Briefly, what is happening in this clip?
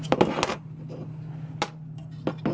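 Clicks and rattles of a pink 3D-printed plastic turntable base with small ball bearings as it is handled, turned and flexed in the hands. They come in four short clusters over a steady low hum.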